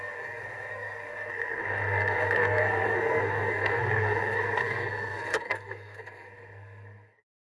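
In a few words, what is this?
jeep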